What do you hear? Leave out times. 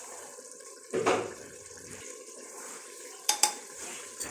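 Metal spoon and ladle clinking and scraping against an aluminium pressure cooker while keema is stirred.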